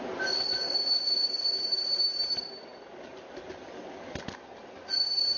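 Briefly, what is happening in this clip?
Large-scale model of an Alishan Forest Railway steam locomotive running on garden track with a steady running hum.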